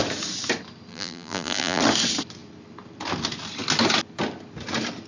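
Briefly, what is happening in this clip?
Groceries being put away in an open refrigerator: plastic produce containers and packaging clatter and rustle as they are set onto the shelves. This comes in three main bursts, the first the loudest.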